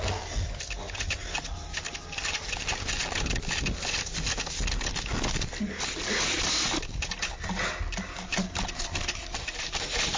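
Loud rough rubbing and scraping with many sharp clicks and knocks, typical of a phone's microphone being jostled and covered as the phone is swung about. A louder hissing rush comes about six seconds in.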